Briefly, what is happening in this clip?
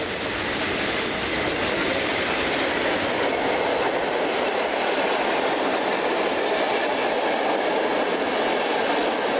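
PKP EU07 electric locomotive and its passenger coaches passing at speed.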